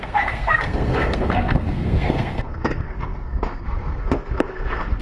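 Stunt scooter's hard wheels rolling and grinding over concrete with a continuous rumble, with scattered clacks and a sharp knock about four seconds in.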